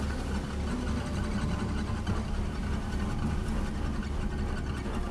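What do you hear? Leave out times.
An engine idling steadily beneath the buzzing of honeybees around their hives.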